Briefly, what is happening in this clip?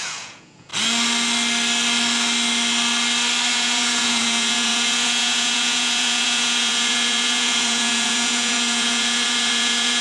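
Electric hand mixer running at high speed as its twin beaters whip a thick whipped-coffee paste, a steady motor whine.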